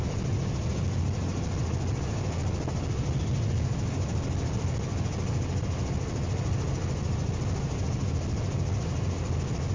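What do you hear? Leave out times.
Steady drone of a light helicopter's engine and rotor in flight, heard from inside the cabin.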